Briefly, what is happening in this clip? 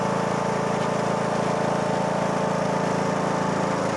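John Deere D105 lawn tractor's single-cylinder engine running steadily after sitting all winter.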